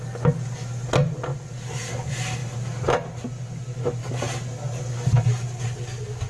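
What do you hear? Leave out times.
Sharp metal clicks and knocks, irregular and scattered, from a steel concealed cabinet hinge being pressed and clipped onto its mounting plate and worked by hand. A steady low hum runs underneath.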